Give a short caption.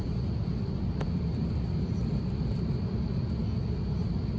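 Steady cabin noise inside an Airbus A350-1000 in flight: a deep, even rumble of airflow and the Rolls-Royce Trent XWB engines, with a faint steady high whine above it.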